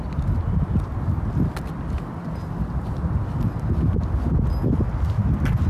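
Outdoor ambience: an irregular low rumble, typical of wind on the microphone, with a few faint clicks.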